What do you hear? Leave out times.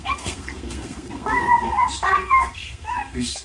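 Shih Tzu puppies whimpering and yipping: a faint string of short, high whines with bending pitch.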